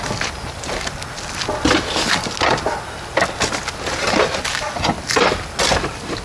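Clay S roof tiles knocking and clacking against each other as they are set down onto stacks, a string of irregular sharp clacks about one a second.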